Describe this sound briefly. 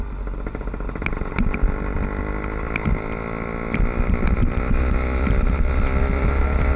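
Small 60/80cc motorized-bike engine running under way.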